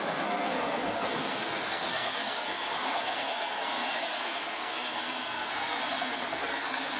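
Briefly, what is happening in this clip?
Passenger coaches of a locomotive-hauled train passing close by at speed, with the rush and clatter of wheels on the rails.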